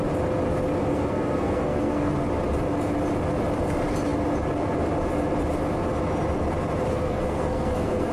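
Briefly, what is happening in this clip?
Interior of a Nova Bus LFS city bus under way: a steady drivetrain whine over engine and road noise.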